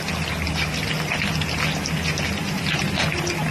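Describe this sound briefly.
Puppies eating wet rice from a bowl: faint, irregular small wet clicks of lapping and chewing.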